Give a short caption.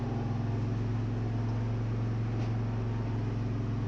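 Wood-Mizer edger and sawmill machinery running with a steady drone.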